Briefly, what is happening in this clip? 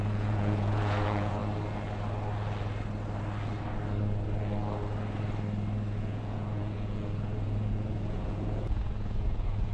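HAL Light Combat Helicopter taxiing with its twin Shakti turboshafts and rotors running.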